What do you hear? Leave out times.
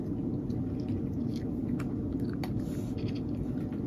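A domestic cat chewing dry kibble.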